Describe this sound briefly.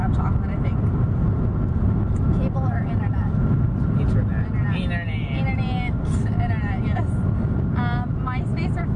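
Steady low road and engine rumble inside a moving car's cabin, with a man's and a woman's voices laughing and calling out over it at intervals.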